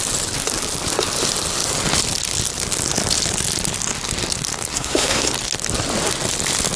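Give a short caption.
Dry twigs rustling and crackling as handfuls are laid onto a small, freshly lit kindling fire that is just catching, with scattered sharp snaps.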